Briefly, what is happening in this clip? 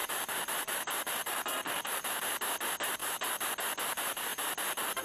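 Spirit box sweeping through radio stations.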